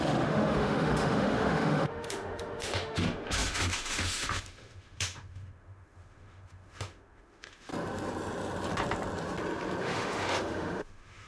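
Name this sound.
cooking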